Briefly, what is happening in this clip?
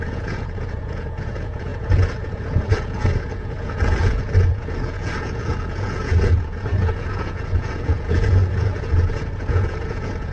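Motorcycle engine running on the move, with wind rushing over a helmet-mounted microphone.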